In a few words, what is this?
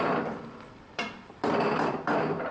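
ladle stirring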